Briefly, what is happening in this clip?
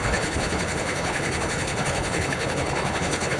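Low-profile caged ceiling fan running: a steady whirring rush with a fast, even pulsing.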